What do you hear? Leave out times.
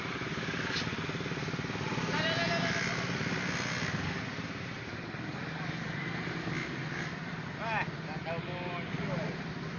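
Busy market ambience.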